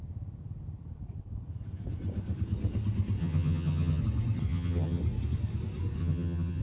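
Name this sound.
dirt bike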